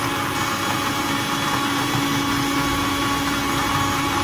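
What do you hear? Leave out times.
Electric countertop blender running with a jar of milk, oats and almonds: the motor spins up with a brief rising whine, runs steadily and loud.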